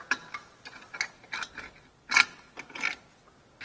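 Irregular light metal clicks and clinks as a small engine's muffler and its exhaust sealing washers are handled and fitted onto the exhaust studs.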